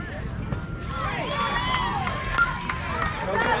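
A baseball bat hitting a pitched ball: one sharp crack about two and a half seconds in, over spectators' voices calling and shouting.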